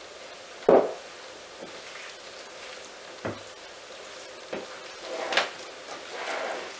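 A glass vinegar bottle set down on the table with a sharp knock about half a second in, followed by a few light knocks and soft wet squelching as hands toss raw meat chunks in the vinegar marinade on a plate.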